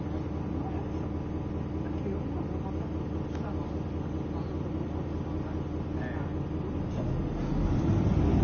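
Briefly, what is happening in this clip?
Outdoor street ambience.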